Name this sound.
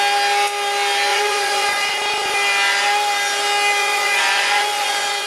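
power tools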